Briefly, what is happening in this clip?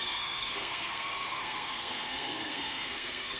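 Bandsaw running with a steady motor hum, its blade cutting through a 2x4 block.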